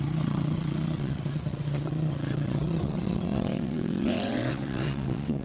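Honda CRF250 dirt bike's single-cylinder four-stroke engine running steadily as it pulls away, then revving up in a rising sweep about three to four seconds in.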